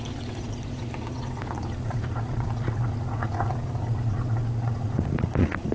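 Steady low hum of aquarium equipment with water bubbling in the tank, and a few sharp clicks near the end.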